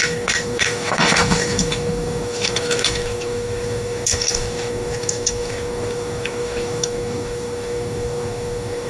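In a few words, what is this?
screwdriver tapping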